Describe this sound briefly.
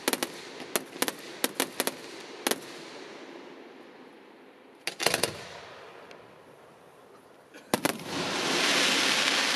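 Fireworks display.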